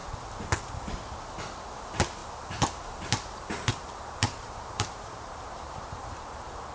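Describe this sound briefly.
A basketball bouncing on a hard outdoor court.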